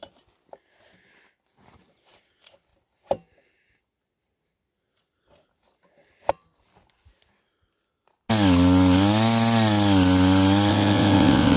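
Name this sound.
core drill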